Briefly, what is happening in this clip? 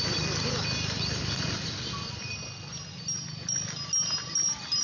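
Bullock carts laden with sugarcane passing close by, pulled by pairs of bullocks.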